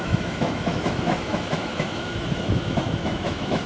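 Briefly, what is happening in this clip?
London Overground electric multiple-unit train passing, its wheels clacking over the rail joints with a steady rumble and a faint electric whine.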